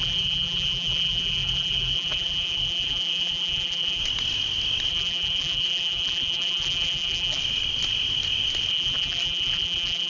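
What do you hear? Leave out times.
Insects chirring in one steady high-pitched drone, with scattered faint ticks.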